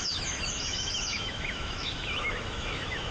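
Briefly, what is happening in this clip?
Several wild birds singing in a morning chorus.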